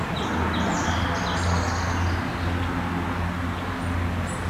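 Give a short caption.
Woodpecker nestlings calling from their tree-cavity nest.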